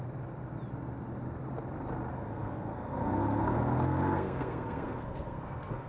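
Motorcycle engine running steadily under way, heard from the rider's position with road and wind noise. About three seconds in, a louder engine swells and falls away over about a second as a truck passes close alongside.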